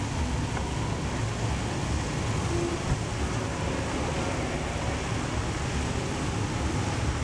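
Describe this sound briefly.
A wok of stir-fried water spinach and meat cooking over a high gas flame: a steady rush and sizzle.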